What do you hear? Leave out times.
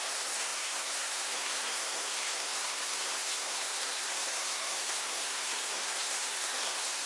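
Constant rain falling on pavement: a steady, even hiss of drops, mostly high in pitch with little low rumble, without breaks or single loud hits.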